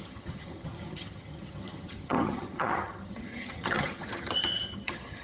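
A glass-paned door being unlatched and opened: two sharp clunks of the handle and latch close together, a further knock about a second later, then a brief high-pitched squeak.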